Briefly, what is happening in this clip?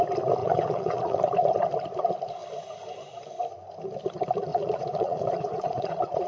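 Scuba diver's exhaled bubbles from the regulator, heard underwater.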